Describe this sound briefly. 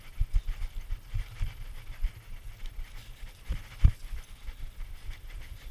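Handling noise from a dog-mounted GoPro: a dense, irregular rumble of low thumps as the walking dog jolts the camera housing, with occasional sharper knocks.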